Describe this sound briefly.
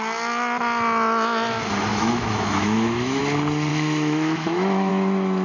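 Small rally hatchbacks' petrol engines revving hard, the pitch climbing and falling again and again as they are driven flat out round a tight course on ice and snow.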